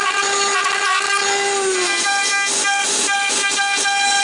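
CNC router spindle running with a steady high whine as its bit carves a cherry-wood plaque, with rasping cutting noise over it. About two seconds in the pitch dips slightly and the sound turns rougher.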